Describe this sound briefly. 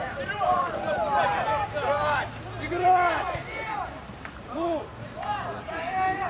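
Football players and sideline spectators shouting and calling out indistinctly during open play. Now and then a sharp thud of the ball being kicked cuts through.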